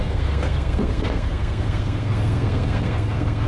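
Can-Am side-by-side's engine, just started with the key, running with a steady low rumble, with a couple of short knocks about a second in.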